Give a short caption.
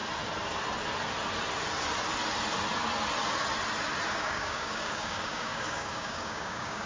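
Street traffic on wet city roads.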